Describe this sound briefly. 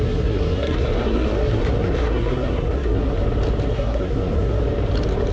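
Suzuki V-Strom 650 XT's 645 cc V-twin engine running steadily at low trail speed, heard from on the bike over a strong low rumble.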